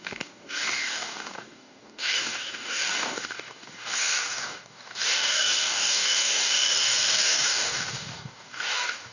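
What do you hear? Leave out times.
Electric motor of a Traxxas Stampede RC truck on a 3S LiPo, whining in repeated throttle bursts with short pauses between; the pitch climbs as it speeds up.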